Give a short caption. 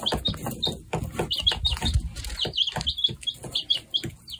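Baby chicks peeping in a brooder.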